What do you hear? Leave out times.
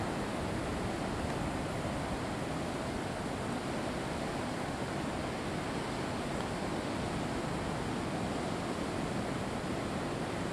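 Steady wash of surf breaking on the beach.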